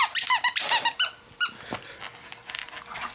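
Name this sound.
squeaky toy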